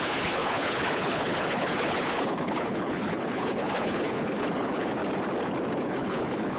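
Loud, steady wind noise buffeting the microphone of a camera carried on a moving road bike, an unbroken rushing roar.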